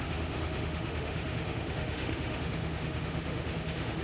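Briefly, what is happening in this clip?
John Deere 630's two-cylinder engine running steadily under load while driving a LandPride finish mower, heard from the seat right beside the exhaust stack.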